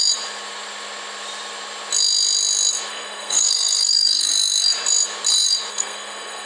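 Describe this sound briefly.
MR-M3 tool grinder's wheel grinding the tip of a CNC insert as the tool holder is swung back and forth.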